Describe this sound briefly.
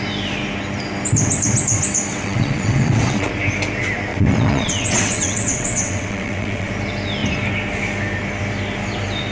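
Small birds chirping and trilling over a steady low mechanical hum.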